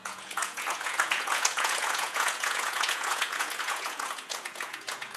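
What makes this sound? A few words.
applause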